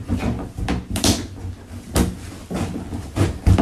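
Plastic cage panels knocking and clicking as they are pressed and handled to seat their pegs in the holes: several irregular sharp knocks, the sharpest a little over a second in.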